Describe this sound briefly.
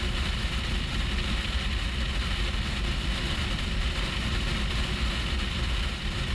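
Kawasaki Ninja H2 supercharged inline-four running at a steady motorway cruise, its drone under heavy wind rush on the bike-mounted microphone, with no change in revs.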